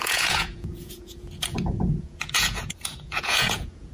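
Clicks, scrapes and rattles of an airsoft gas blowback pistol being field-stripped: the slide drawn off the frame and the recoil spring guide rod pulled out of the slide. A louder click comes near the start, then irregular lighter clicks.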